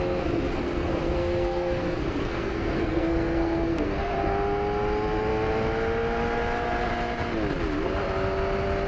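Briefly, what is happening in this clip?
BMW S1000RR inline-four engine running at road speed. Its note drifts up and down with the throttle and jumps sharply in pitch several times as it shifts gear. Heavy wind rush on the microphone lies underneath.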